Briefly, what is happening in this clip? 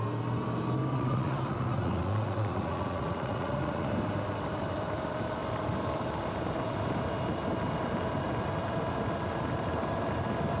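Sur-Ron X electric dirt bike's motor and drivetrain whining as it pulls away.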